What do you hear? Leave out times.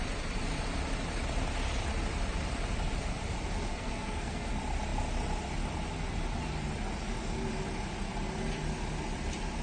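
Hino RK8 bus diesel engine running as the bus pulls away and moves slowly past.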